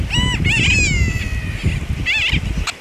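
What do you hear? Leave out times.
About five high-pitched seabird calls from a nesting colony, the longer ones sliding down in pitch, over a fluctuating low rumble.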